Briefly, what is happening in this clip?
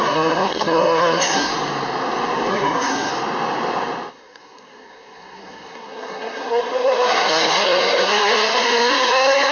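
Performance car engines accelerating hard, several times over: each engine note climbs in pitch through the gears.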